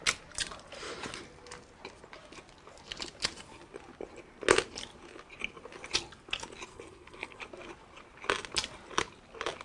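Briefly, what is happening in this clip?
Close-up crunching and chewing of crispy deep-fried pork (chicharon bulaklak and bagnet) eaten by hand with rice: many sharp, irregular crunches with wet chewing between them.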